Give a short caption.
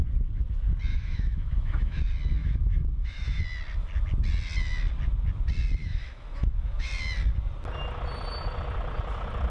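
Gulls calling repeatedly over the water, with wind rumbling on the microphone.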